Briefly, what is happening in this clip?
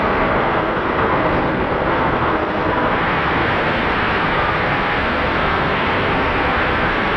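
Steady rush of wind and propeller noise from an RC plane's onboard camera in flight, with a faint steady whine from its Turnigy brushless electric motor.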